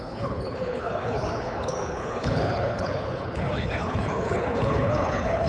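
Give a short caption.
Basketball game sounds in an echoing gym: a ball bouncing on the hardwood floor and indistinct voices of players and spectators.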